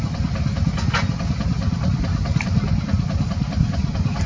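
An engine idling steadily as a low rumble, with one short high squeak about a second in.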